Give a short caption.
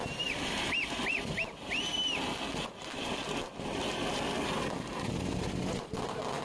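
Loud, steady crowd din at an outdoor unveiling.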